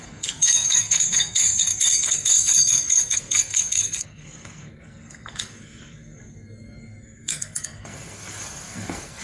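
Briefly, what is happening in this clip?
Small metal parts clicking and jingling as a cylindrical sensor's mounting nut and washer are handled and threaded on by hand.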